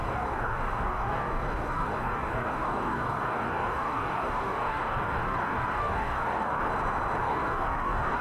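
Jet engines of a Boeing 787 airliner at climb power just after take-off: a steady rushing jet noise over a low rumble, growing slightly louder toward the end.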